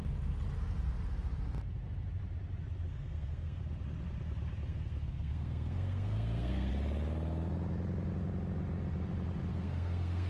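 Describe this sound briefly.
Classic Volkswagen Beetles' air-cooled flat-four engines driving past one after another.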